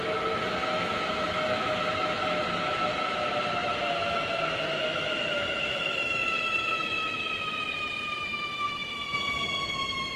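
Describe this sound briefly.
Santiago Metro Line 6 train arriving at the platform. Its electric traction drive gives a steady whine over the running noise of the wheels, growing louder as it enters.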